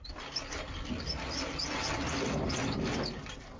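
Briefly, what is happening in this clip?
Aluminium drift boat being launched off a tilting boat trailer.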